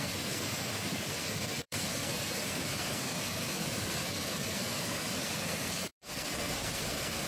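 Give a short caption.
Thi Lo Su waterfall's steady rush of falling water, an even noise spread from low to high pitch.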